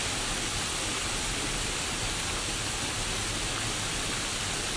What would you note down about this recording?
The Damned's Condoms/ in memory of Our glorious Heroes.